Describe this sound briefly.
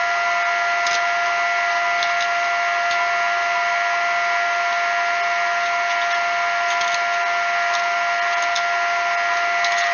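Steady, unchanging whine of an electric motor running, with a few faint clicks and knocks on top.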